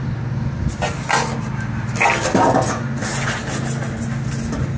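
Thin painted sheet-metal gutter section being flexed and handled, giving a few sharp crinkling clatters about a second in and again around two to two and a half seconds in, over a steady low hum.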